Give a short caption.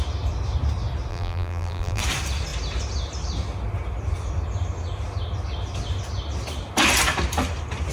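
Branches and twigs being tossed and stepped on: scattered crackles and rustles of dry brush and leaf litter.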